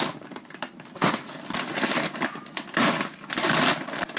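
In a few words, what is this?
paper bag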